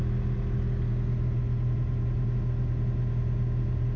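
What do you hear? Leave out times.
John Deere 318G skid steer's diesel engine running steadily at idle.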